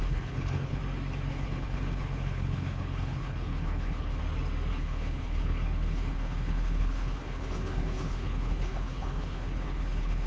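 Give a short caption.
Telehandler's diesel engine heard from inside the cab, its note rising and falling as the loader's hydraulics work a bale-splitting grab on a wrapped haylage bale.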